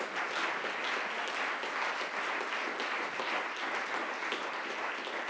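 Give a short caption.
Audience applauding.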